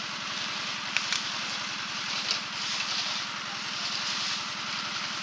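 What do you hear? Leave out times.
Drum concrete mixer running steadily, with short sharp clinks and scrapes now and then.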